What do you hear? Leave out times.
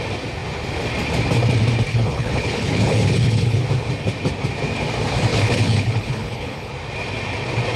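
Darjeeling Mail passenger train running on the line: a continuous rumble and rattle of coaches and wheels that swells and eases, with a steady thin high whine.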